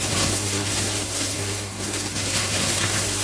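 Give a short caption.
High-voltage (2.3 kV) current arcing and burning through tree branches: continuous crackling and sizzling over a steady low electrical hum.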